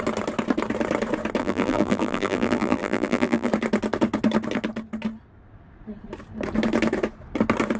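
Metal fork beating rapidly against a stainless steel bowl, hand-whipping dalgona coffee (instant coffee, sugar and hot water) that is not yet fluffy. A fast, even clatter of many strokes a second, stopping for about a second past the middle and again briefly near the end before resuming.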